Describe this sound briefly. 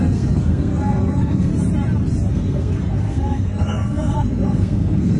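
Loud, steady low roar of an airliner cabin in flight, engine and airflow noise, during an emergency approach with passengers braced. Scattered voices of passengers call out and murmur over it.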